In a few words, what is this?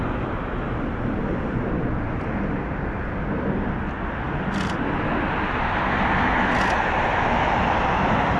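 jet airliner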